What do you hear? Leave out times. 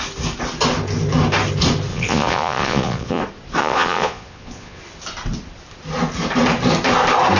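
Kitchen knife sawing through raw pork neck on a wooden cutting board: several drawn-out slicing strokes.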